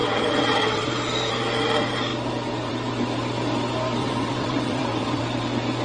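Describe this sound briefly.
A 4x6 metal-cutting bandsaw running steadily with a constant motor hum while its blade cuts through aluminum plate. The cutting noise rises and falls in long stretches as the plate is fed into the blade and turned along the layout lines.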